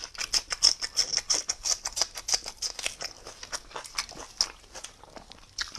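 Close-miked chewing with lips closed: a dense run of quick wet smacking and clicking mouth sounds, thinning out near the end.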